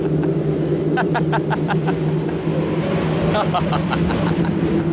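A man laughing in bursts of rapid ha-ha pulses, three times, over a steady low droning hum.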